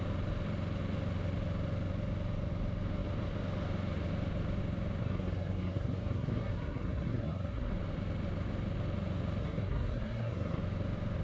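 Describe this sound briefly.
A 2022 Kawasaki Z650's parallel-twin engine, heard from the rider's seat, running at a steady cruise.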